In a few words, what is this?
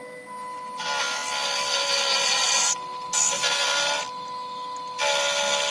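milling machine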